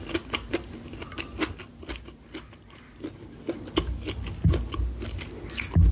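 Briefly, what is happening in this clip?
Close-miked eating sounds: chewing and crunching mouthfuls of chicken biriyani eaten by hand, with many irregular sharp mouth clicks and a few louder bites.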